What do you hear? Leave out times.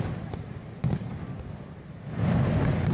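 Aerial fireworks shells bursting: a string of sharp bangs.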